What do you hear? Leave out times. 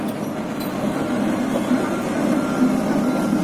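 Komatsu PC300-8 excavator's six-cylinder diesel engine running steadily as the machine travels on its steel tracks.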